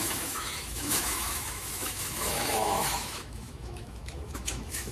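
Rustling and crinkling of a crumpled black plastic bundle being pulled out of a car trunk, for about three and a half seconds, then a few light taps.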